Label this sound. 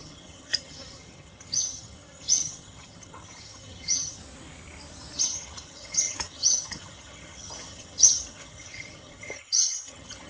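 bird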